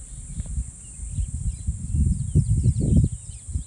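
Wind buffeting the microphone in uneven gusts, strongest between about two and three seconds in, over faint bird chirps and a steady high insect buzz.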